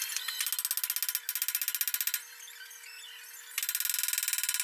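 Fast, even metallic clicking in three runs of about a second each, from a hand tool worked on the shaft end of the milling machine's knee.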